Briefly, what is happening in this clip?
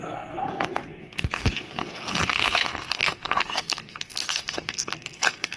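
Foil Pokémon Scarlet & Violet booster pack crinkling and tearing as it is handled and ripped open.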